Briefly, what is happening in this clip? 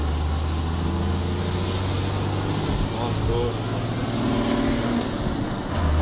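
Engine and road noise heard from inside the cab of a moving vehicle.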